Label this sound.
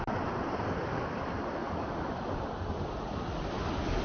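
waves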